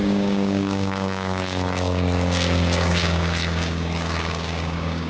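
Christen Eagle aerobatic biplane flying past, its propeller and four-cylinder Lycoming engine running steadily. The sound grows to its loudest about a second in, then drops in pitch with a sweeping, phasing sound as it goes by and slowly fades.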